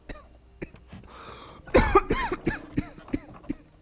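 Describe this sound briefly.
A man coughing and clearing his throat in several short fits.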